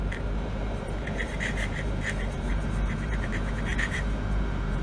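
Pencil scratching on paper in short strokes: a quick run of strokes about a second in and another burst near the end.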